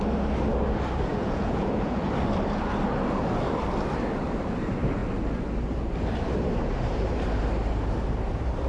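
Steady rush of wind on the microphone and inline skate wheels rolling over asphalt at speed, with city traffic around.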